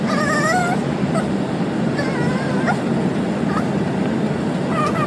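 Small Chihuahua making high, wavering whimpers: a long warbling whine about half a second in, another around the middle, and a few short squeaky yips near the end.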